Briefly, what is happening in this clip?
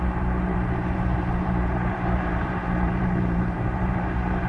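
Hot-air airships' propeller engines droning steadily.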